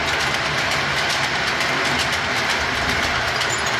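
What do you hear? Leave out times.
Model railway train of gravel hopper wagons hauled by a model Ae 6/6 electric locomotive, its small wheels rolling and clicking over the track.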